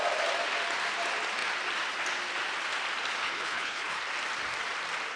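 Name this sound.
audience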